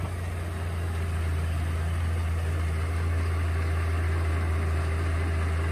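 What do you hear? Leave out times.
Komatsu D31A bulldozer's diesel engine running steadily with a deep, even hum, swelling slightly in level a couple of times as it works.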